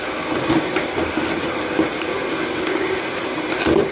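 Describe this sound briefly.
A cardboard shipping box being handled and turned over on a table: rubbing and scraping of cardboard.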